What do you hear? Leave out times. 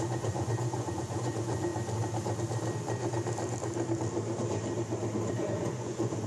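T-MAX GSL-series plastic granulator running steadily, its electric-motor-driven cutting rotor grinding polypropylene sack twine into granules with a constant hum and a gritty cutting noise.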